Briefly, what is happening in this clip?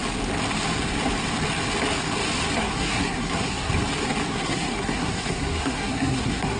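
Steady noise of a mountain bike being ridden over a trail.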